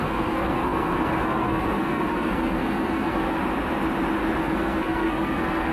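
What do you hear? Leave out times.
Airbus A300-605R's twin jet engines at high power as the airliner rolls away down the runway on its takeoff run: a steady jet roar with a held hum.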